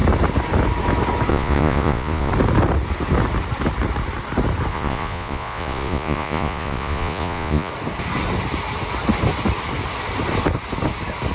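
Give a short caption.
Express passenger train running on the track: a steady rumble with wheels clattering over the rail joints and some wind noise on the microphone.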